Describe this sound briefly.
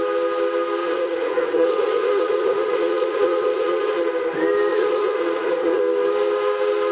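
Steam locomotive's chime whistle blowing one long blast, several notes sounding together as a chord, starting abruptly and held steadily, wavering briefly a couple of times along the way.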